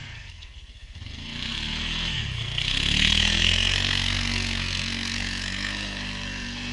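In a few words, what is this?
UTV engine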